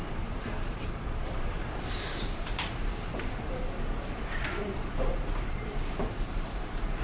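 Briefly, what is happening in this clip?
Room tone of a small indoor room: a steady low hum with a few faint scattered clicks and brief, faint fragments of voices.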